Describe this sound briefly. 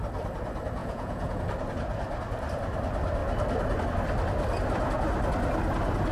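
Miniature steam railway train running on the line.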